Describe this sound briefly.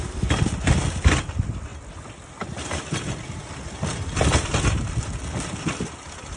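Rail bike's small steel wheels rolling along railway track.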